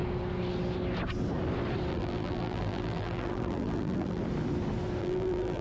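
Jet ski engines running at speed, a steady drone mixed with the rush of water spray and wind on the microphone, with a brief click about a second in.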